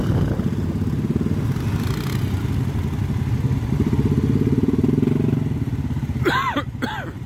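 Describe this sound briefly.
ATV engines running close by, a steady low drone that swells now and then as the quads ride through the shallow water.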